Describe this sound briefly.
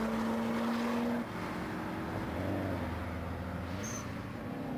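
Race car engines on a circuit, accelerating hard through the gears: the pitch climbs within each gear and drops at each shift, and falls away as a car passes by.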